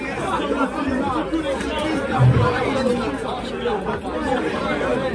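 Chatter of a crowd of people talking at once, a steady babble of many overlapping voices.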